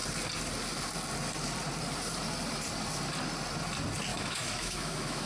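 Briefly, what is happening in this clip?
JCB backhoe loader's diesel engine running as the backhoe arm digs into earth, the sound broken by two abrupt cuts.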